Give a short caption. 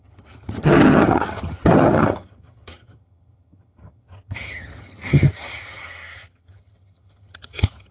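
Slime-filled rubber balloon being handled and cut open with a blade.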